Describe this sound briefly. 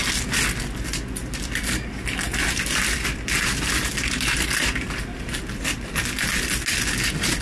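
Plastic courier pouch and packing tape crinkling, rustling and tearing as a parcel is worked open by hand. The crackles come irregularly.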